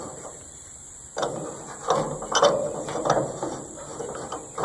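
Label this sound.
ratchet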